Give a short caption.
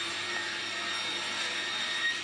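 Sliding table saw running steadily.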